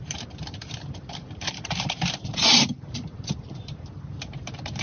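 Paper and padded mailing envelopes rustling and scraping on a desk as items are packed, with one louder, brief rasping rustle about halfway through.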